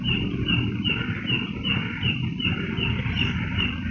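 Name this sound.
cricket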